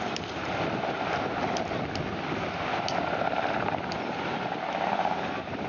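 Sikorsky S-92 helicopter flying low, its main rotor and twin turboshaft engines making a steady drone.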